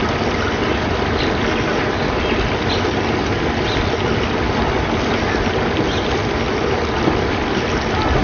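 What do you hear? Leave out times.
Steady, even rushing noise, like flowing water, with no distinct events.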